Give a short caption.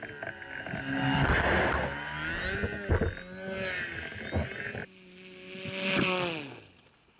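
Motor and fan of a small homemade hovercraft running and sweeping past, its pitch rising and falling with each pass.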